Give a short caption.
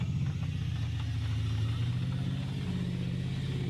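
Competition 4x4 truck's engine running and revving.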